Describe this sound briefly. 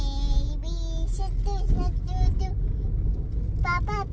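A young girl's voice singing and chattering without clear words, over the steady low rumble of a car heard from inside the cabin.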